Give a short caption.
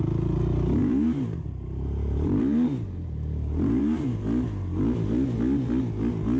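Honda TRX 450R quad's single-cylinder four-stroke engine revving hard while riding, its pitch climbing and dropping again and again through the gear changes.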